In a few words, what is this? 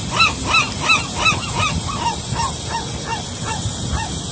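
gull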